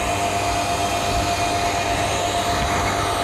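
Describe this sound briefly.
StarQ W3 portable electric pressure washer switched on and running steadily, its motor and pump driving water out through the spray gun. The machine is under repair for low output pressure.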